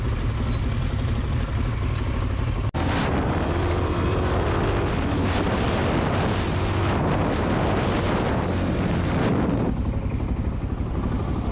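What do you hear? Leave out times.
Motorcycles riding along a road at nearly 80 km/h, heard from the rider's helmet camera: a steady low engine and road rumble under heavy wind rushing over the microphone.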